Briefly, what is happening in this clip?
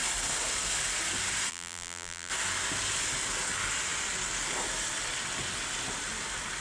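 Eggplant and taro pieces frying in oil in a pot: a steady sizzling hiss, with a wooden spatula stirring through them.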